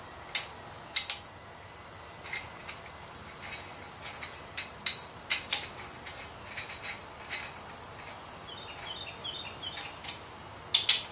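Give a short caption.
Scattered sharp metal clicks and clinks, singly and in small clusters, of a wrench and bolts on a bare Ford 460 big-block's cast-iron deck as a homemade angle-iron piston stop is bolted on.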